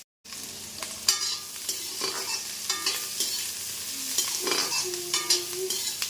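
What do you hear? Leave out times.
Chopped green capsicum sizzling as it fries in a steel kadhai, with a perforated steel spatula scraping and stirring it around the pan in repeated short strokes.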